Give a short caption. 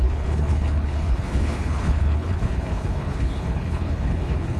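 Steady low engine and road rumble of a moving vehicle, heard from inside the cabin as it drives along a highway.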